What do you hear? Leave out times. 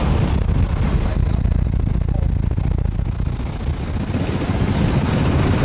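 Wind rushing over the microphone with the low rumble of a moving vehicle.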